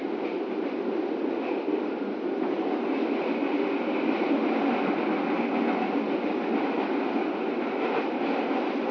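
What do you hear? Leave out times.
Passenger train on the move, heard from inside the coach: a steady running noise of the wheels on the rails.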